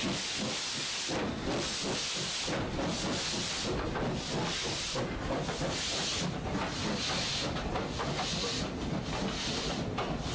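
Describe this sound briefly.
Steam locomotive at close range hissing steam, with a run of regular beats and clicks from the working engine and its wheels on the rails.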